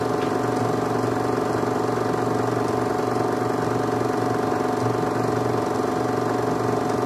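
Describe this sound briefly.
Film projector running steadily, a constant mechanical whir with a fixed hum.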